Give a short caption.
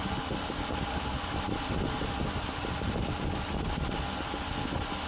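A computer's cooling fan whirring steadily with a constant hum, with irregular low knocks scattered through it.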